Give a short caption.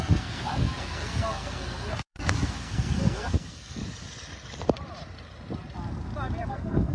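Ready-mix concrete truck running steadily with its drum turning, as wet concrete slides down the chute into a column footing form.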